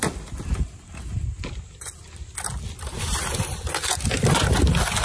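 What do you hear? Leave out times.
Scattered clicks and knocks of dry wood veneer scraps being stepped on.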